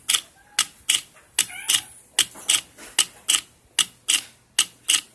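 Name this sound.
fuel injector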